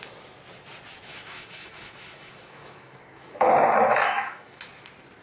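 Whiteboard duster rubbing across a whiteboard, wiping off writing, faint. About three and a half seconds in comes a loud knock lasting under a second, then a single sharp click.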